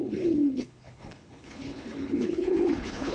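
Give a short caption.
Homing pigeons cooing in their loft, several birds calling over one another in repeated low coos.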